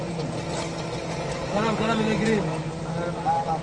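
A steady low machine hum runs underneath, with a man's voice speaking briefly in the middle.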